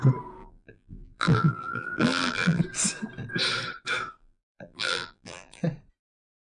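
A person's voice making irregular coughing and throat-clearing noises, which stop abruptly about six seconds in.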